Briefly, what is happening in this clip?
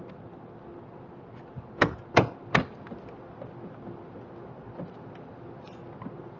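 Hard plastic Infiniti Q50 tail light housing knocking against the car body as it is worked loose by hand.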